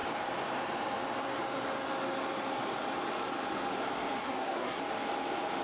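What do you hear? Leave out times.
Steady machinery hum with a constant mid-pitched whine and no press strokes.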